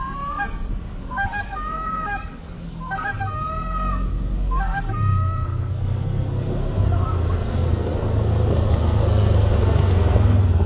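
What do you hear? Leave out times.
A flock of geese honking.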